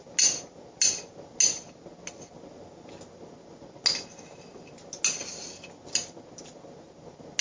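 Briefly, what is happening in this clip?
Metal spoon clinking against a small white bowl as the last of the food is scooped out.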